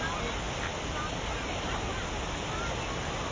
Kuldīga, waterfall, Latvia
Well known river Venta waterfall in Kuldiga. The place overcrowded with people.
Kurzeme, Latvija, 11 July